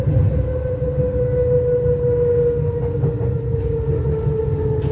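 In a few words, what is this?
electric train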